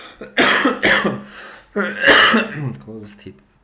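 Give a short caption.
A man coughing.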